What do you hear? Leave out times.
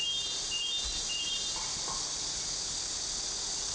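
Outdoor street ambience with a steady high hiss.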